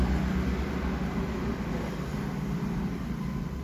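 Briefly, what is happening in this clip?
Steady low rumble with an even hiss of background noise, without any distinct event.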